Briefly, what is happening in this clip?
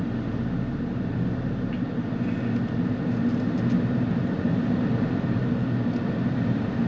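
Car driving, heard from inside the cabin: a steady low rumble of engine and tyre noise that holds level throughout.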